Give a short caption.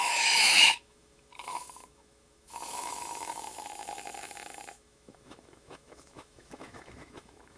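Aerosol whipped-cream can spraying in hissing bursts.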